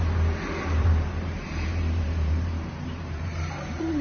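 A low rumble that swells and fades, loudest about a second in.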